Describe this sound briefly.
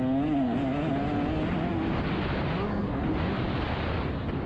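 Motocross dirt bike engine revving hard, its pitch climbing and dropping again and again as the rider accelerates and shifts or backs off, over steady wind and track noise.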